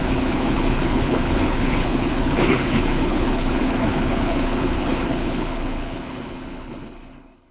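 Cabin noise of a moving electric commuter train: steady wheel-on-rail rumble under a constant low hum, with one brief knock about two and a half seconds in. The sound fades out over the last two seconds.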